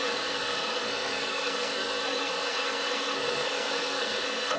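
Live-tool spindles on a DMG Mori Sprint 42/8 CNC Swiss lathe's tool slide running at steady speed, a steady whine of several held tones over a hiss. The sound changes abruptly near the end.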